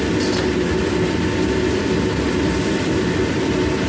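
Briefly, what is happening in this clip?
Steady roar of a commercial kitchen's gas wok burners and extraction hood.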